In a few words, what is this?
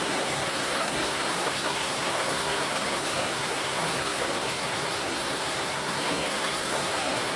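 stream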